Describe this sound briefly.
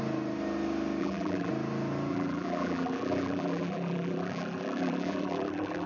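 Chevy LS7 427 cubic-inch V8 crate engine on an engine dynamometer. It runs.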